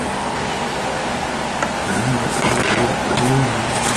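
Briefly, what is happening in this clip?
A few sharp clicks and knocks.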